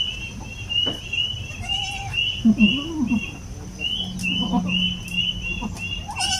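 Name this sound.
goat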